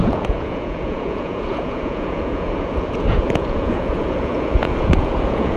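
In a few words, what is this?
river rapids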